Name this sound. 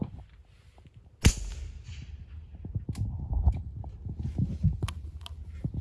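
shotgun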